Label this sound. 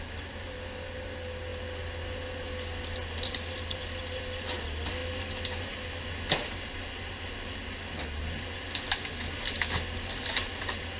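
harvester saw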